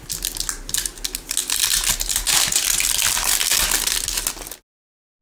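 Topps Chrome Formula 1 foil trading-card pack crinkling in the hands as it is torn open, a dense run of small crackles, loudest around three and a half seconds in, that stops about four and a half seconds in.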